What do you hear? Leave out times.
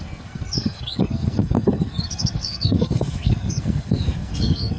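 Rufous-tailed scrub robin singing.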